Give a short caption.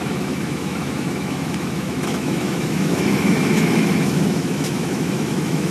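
Pickup truck engine idling steadily while the truck creeps forward onto an egg.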